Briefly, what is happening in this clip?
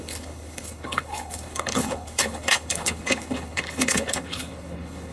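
Pens and small plastic stationery items clicking and clacking against each other and the desk as they are handled.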